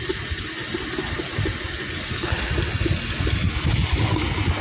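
Live steam model locomotive running, with a steady hiss of steam and an irregular low rumble that grows a little louder about three seconds in.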